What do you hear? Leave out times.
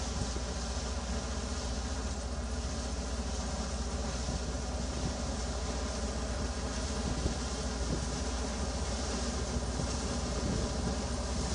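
Combine harvester running steadily while harvesting corn: the engine and threshing machinery hum, growing gradually louder as the machine comes closer.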